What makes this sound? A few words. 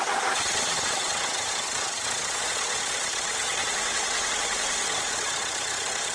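car engine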